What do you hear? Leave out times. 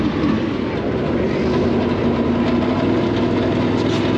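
Dirt late model race cars' V8 engines running loudly and steadily in the pits.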